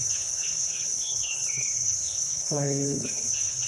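A steady, high-pitched drone of insects, with a bird chirping several times and giving a short falling call in the first half.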